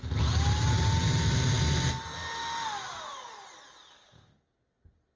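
Electric drill revving up and boring a hole, with a heavy grinding rumble under the motor whine. About two seconds in, the load drops off and the motor winds down to a stop.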